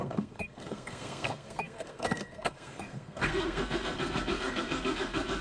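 Scattered clicks and knocks as the accelerator pedal is pumped. About three seconds in, the old Datsun's starter begins cranking the cold engine, a steady, evenly repeating churn that does not catch.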